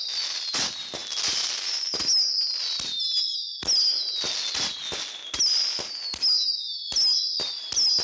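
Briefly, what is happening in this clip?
Fireworks going off. First comes a string of separate sharp bangs.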